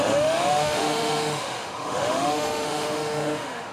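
Small gas engine of a handheld power trimmer revved up twice, each time held at full throttle for about a second and then let back down to idle, as the man cuts into the ivy hedge.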